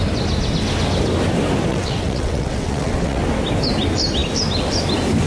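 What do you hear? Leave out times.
Birds calling outdoors: a run of about a dozen quick repeated notes early on, and clusters of high chirps several times, over a steady rush of wind-like outdoor noise.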